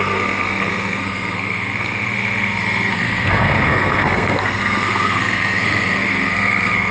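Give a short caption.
Scuba regulator exhaust bubbles heard underwater.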